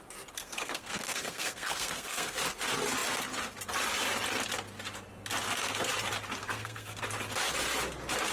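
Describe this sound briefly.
Aluminium foil crinkling and rustling as hands pull open the wrapping around roasted lamb ribs.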